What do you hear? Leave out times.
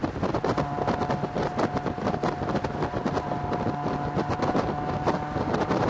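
Mazda MX-5 Miata's four-cylinder engine running on track with the top down, almost buried under heavy wind buffeting on the microphone in the open cockpit.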